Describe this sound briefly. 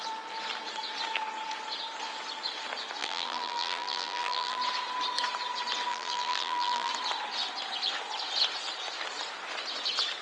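Light rain pattering and dripping, with footsteps on a wet country road.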